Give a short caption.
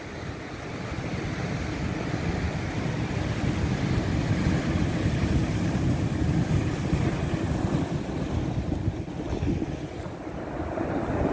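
Atlantic surf breaking and washing over a beach of rounded stones, swelling and ebbing with the waves.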